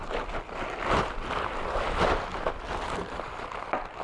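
Plastic mailer bag being torn open and packing paper being unwrapped and crumpled: irregular crinkling and rustling, with a sharp rip at the start and another louder crackle a little past halfway.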